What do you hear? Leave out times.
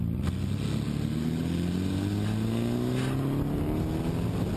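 Drift car engine revving hard.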